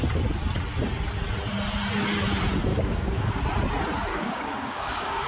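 Race support cars, among them a Škoda estate, driving past on a wet road. A tyre hiss swells about one and a half to two and a half seconds in, over a low rumble of wind on the microphone.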